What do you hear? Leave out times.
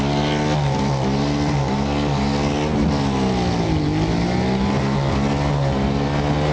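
Motorcycle engine held at high revs for a tyre burnout.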